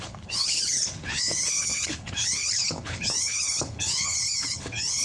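Baby monkey crying out in about six high-pitched cries, each about half a second long with a wavering pitch.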